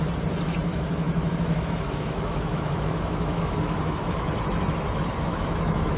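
1968 Camaro's 350 Chevy small-block V8 running at a steady cruise through Flowmaster mufflers, heard from inside the cabin along with road and tyre noise. The car is described as nice and tight running, and the level stays even throughout.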